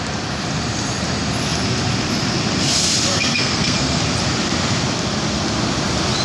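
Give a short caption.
Steady low rumble of outdoor road traffic and wind noise.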